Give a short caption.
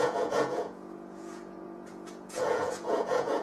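A hand tool cutting the wood of a mandolin neck in quick back-and-forth strokes as the neck is carved down to depth.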